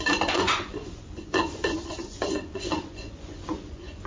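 Lid being fitted and twisted onto a black metal canister: a run of irregular clicks and clacks, the loudest in the first second, with smaller ones spread through the rest.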